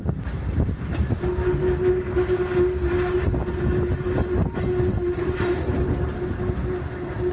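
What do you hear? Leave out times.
Two-axle narrow-gauge electric railway car running along the track, its short-wheelbase wheels rumbling and clattering over the rail joints.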